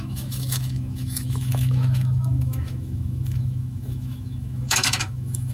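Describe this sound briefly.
Duck chow being sprinkled by hand around a wire cage trap.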